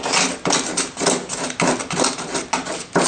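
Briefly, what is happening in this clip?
Quick, repeated scrubbing strokes scraping caked dirt and leaf debris off a snowmobile's metal side rail.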